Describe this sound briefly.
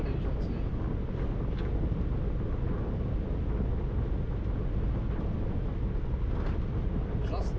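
Steady road, engine and wind noise inside the cab of a vehicle driving at motorway speed.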